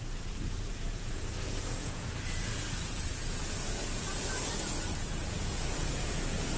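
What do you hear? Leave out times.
Road traffic heard from a moving vehicle: a steady low engine and tyre rumble with wind noise on the microphone.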